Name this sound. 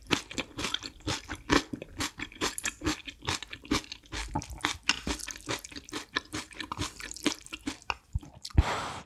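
eating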